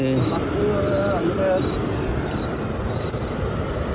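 Crickets chirping in a high trill, loudest around the middle, over a steady background hiss. A short voice sound comes at the very start and brief voice-like sounds about a second in.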